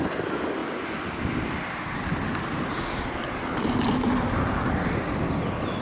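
Street traffic with wind on the microphone; a car drives past close by about three and a half seconds in, the loudest moment.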